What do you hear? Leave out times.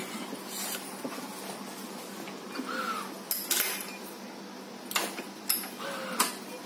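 Badminton racket being strung on a stringing machine: string pulled and woven through the frame and across the mains in irregular swishes, with sharp clicks and clinks from the machine's clamps and fittings.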